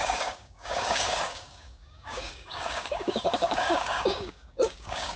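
Electric RC off-road buggy driving in three bursts on a loose sandy trail, its tyres spinning and throwing sand. The spinning shows the buggy lacks grip.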